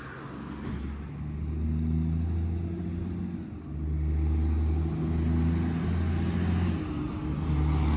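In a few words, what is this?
truck engine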